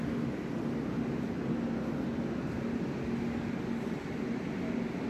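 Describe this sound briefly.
Passenger express train running: a steady rumble and rush, with a low hum that pulses on and off at an even pace.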